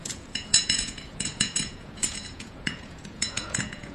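Small faceted beads clinking lightly against each other and the ceramic plate as they are handled and strung on thread: a dozen or so quick, high, ringing ticks in loose clusters.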